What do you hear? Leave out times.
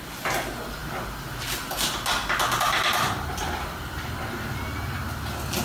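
Plastic ladle stirring and scooping in an aluminium saucepan on a gas cooker.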